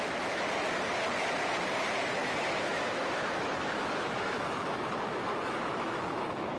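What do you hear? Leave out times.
Onboard sound of a Factory Five Racing Challenge car, its Ford V8 held at full throttle down a long straight, mixed with heavy wind rush over the open cockpit.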